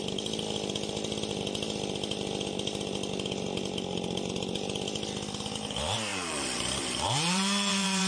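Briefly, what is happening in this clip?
STIHL MS 271 two-stroke chainsaw running at high throttle, ripping a log lengthwise along the grain.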